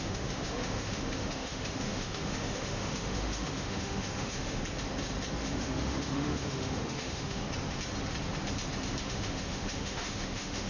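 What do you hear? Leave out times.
Gas-shielded MIG welding arc crackling steadily as a bead is laid, without a break.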